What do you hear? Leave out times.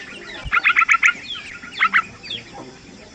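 Young yellow-vented bulbul calling.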